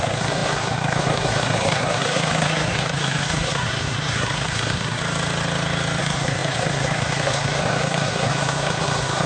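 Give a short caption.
Small engine of a vintage John Deere garden tractor running steadily at an even speed while it pushes snow with its front blade.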